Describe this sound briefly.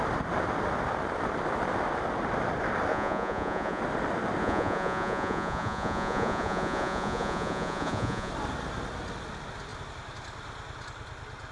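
Wind rush and engine of a 2015 Yamaha FZ-07, a 689 cc parallel twin, while riding at about 40–50 mph, picked up by a helmet-mounted camera.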